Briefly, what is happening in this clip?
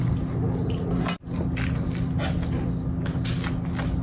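A person biting into and chewing a slice of pan-baked margherita pizza: a string of short, sharp crunching and chewing sounds over a steady low hum.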